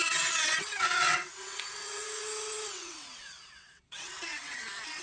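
Dremel rotary tool with a cutting bit cutting into wood, its pitch wavering under load; then it runs free with a steady whine and winds down as it is switched off about two and a half seconds in. Near the end it is cutting again, its pitch wavering.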